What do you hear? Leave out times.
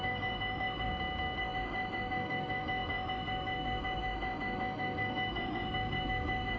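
Dutch level-crossing warning bells ringing in a fast, even, metallic repeat, the signal that the crossing is closed for an approaching train.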